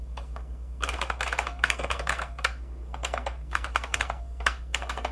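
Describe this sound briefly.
Typing on a computer keyboard.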